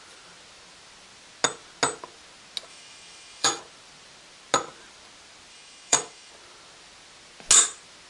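Metal-on-metal clinks as a bent steel bar is set down and shifted against a steel ruler and other steel bars: about seven separate light knocks, each with a short high ring, the last one the loudest.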